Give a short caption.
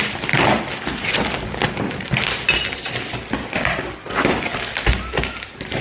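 Cardboard parcel being opened by hand: packing tape slit and torn, flaps and a paper slip handled.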